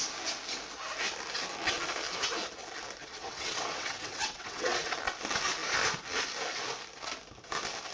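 Latex modelling balloons squeaking and rubbing against each other as a balloon is worked into a gap in the sculpture and twisted: a dense, continuous run of rubbery squeaks and creaks.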